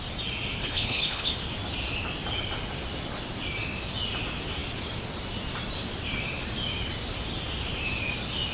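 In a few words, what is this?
birds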